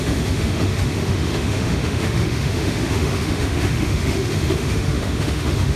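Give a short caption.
A train running steadily along its track, a continuous low rumble with no break.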